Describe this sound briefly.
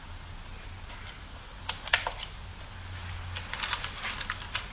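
Small sharp clicks of a key and key ring being fitted into a motorcycle's ignition switch and turned, in a few short groups.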